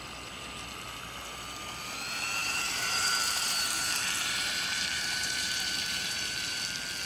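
Small RC speed boat's motor whining at speed, a thin high whine that climbs in pitch and gets louder about two and a half seconds in, then holds steady.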